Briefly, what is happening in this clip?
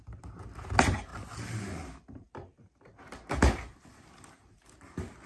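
Cardboard shipping box being cut open with a small blade and handled: scraping and rustling, with scattered knocks and thumps.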